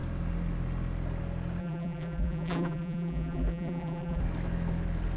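A boat's engine running steadily, a low hum. About two and a half seconds in comes one brief squeak that falls in pitch.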